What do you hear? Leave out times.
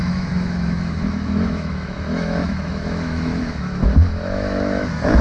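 Dirt bike engine running under way, rising and falling in pitch with the throttle in two spells.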